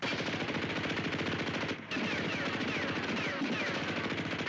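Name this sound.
gunfire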